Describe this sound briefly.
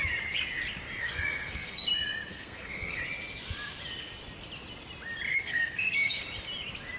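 Woodland birdsong.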